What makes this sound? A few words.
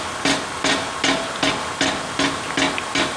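power hammer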